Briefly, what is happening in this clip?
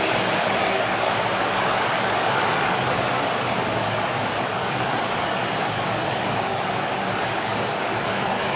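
The four Allison T56 turboprop engines of a Lockheed C-130 Hercules running as it taxis, a steady dense propeller and turbine noise with a constant high whine on top.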